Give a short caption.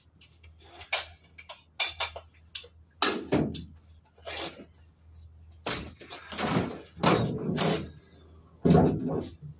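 A bicycle knocking and rattling as it is handled and lifted into the back of a metal van: a string of sharp knocks and clanks, some in quick runs, over a low steady hum.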